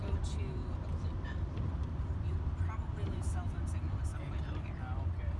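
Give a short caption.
Steady low rumble of a Chevrolet van's engine and tyres heard from inside the cabin at highway speed, with a voice talking over it.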